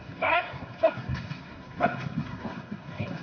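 Single horse and marathon carriage going fast past the camera: uneven hoofbeats and wheels on the sandy track. Loud shouted calls cut in about half a second in, again half a second later and once more near the middle, and these are the loudest sounds.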